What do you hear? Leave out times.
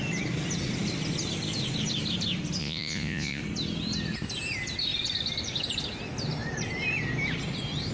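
Small birds chirping and trilling over a steady low outdoor hum.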